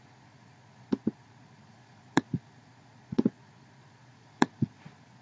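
Computer mouse button clicked four times about a second apart, each a quick press-and-release pair of clicks, over near silence: the mouse advancing the slides.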